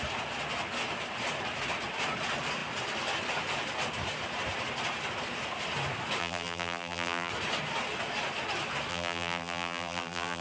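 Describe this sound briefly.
A steady, loud rushing noise with irregular low bumps.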